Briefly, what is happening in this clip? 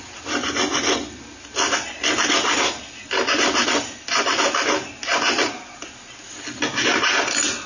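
Metal bangle bracelet being filed.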